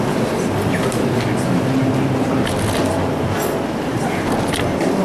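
Room noise of a gathering in a hall: a steady low hum with faint murmur and shuffling as people move about and take their seats, broken by a few sharp clicks and knocks.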